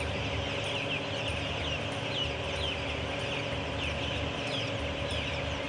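A flock of young broiler chicks peeping without pause: many short, high, falling cheeps that overlap one another, over a steady low hum.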